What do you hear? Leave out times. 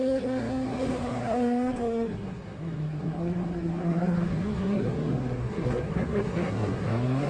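Several autocross race cars' engines running hard around a dirt track, overlapping, their pitch rising and falling as the cars accelerate and lift off.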